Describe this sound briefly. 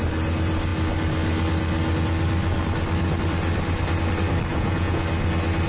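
Snowmobile engine running under way.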